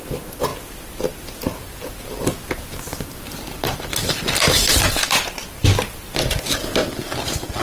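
Crinkling and rustling of bags and paper being handled, with scattered small taps and clicks and a burst of louder crackles about four to six seconds in.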